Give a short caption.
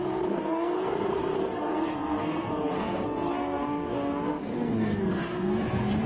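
Drift car engine at high revs while the car spins donuts with its rear tyres screeching and smoking.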